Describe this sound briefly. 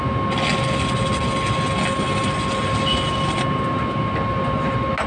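Electric arc welding on a steel frame.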